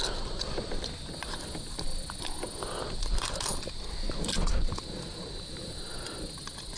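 Metal fishing pliers clicking and scraping against a square-bill crankbait's treble hooks as the lure is worked free from a bass's mouth, with a few sharp clicks and a handling thump about four seconds in.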